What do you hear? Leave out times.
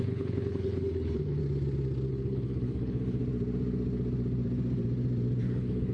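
Car engines running and revving, with the pitch of the engine note shifting up and down several times.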